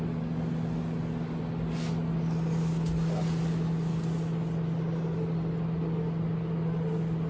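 A steady low mechanical hum, holding one constant pitch, with one of its higher tones dropping out about two and a half seconds in and a couple of faint soft taps.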